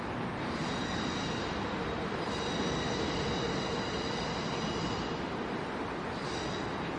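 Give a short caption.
Amtrak Capitol Corridor passenger train of bilevel cars rolling slowly on the tracks, a steady rumble throughout.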